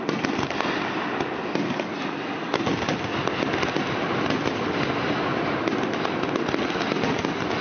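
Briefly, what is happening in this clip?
Fireworks display: aerial shells launching and bursting in a rapid, unbroken barrage, a dense run of bangs and crackling with no pause.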